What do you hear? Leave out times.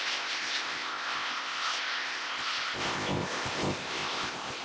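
Steady din of diesel-powered ballasting machinery at work, the self-discharge ballast train and a road-rail machine running as ballast is unloaded onto the trackbed.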